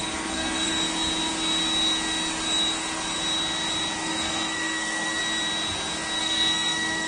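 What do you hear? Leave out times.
An iRobot Roomba robot vacuum running steadily: an even whir with a thin high-pitched whine.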